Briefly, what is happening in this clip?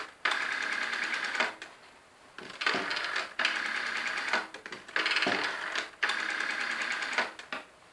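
Rotary dial of a black telephone being dialled digit after digit.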